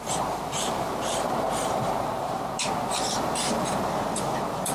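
Mechanical pencil drawing light lines on sketchbook paper: a series of faint, short scratchy strokes, coming more closely together from about two seconds in, as a margin is sketched in very lightly.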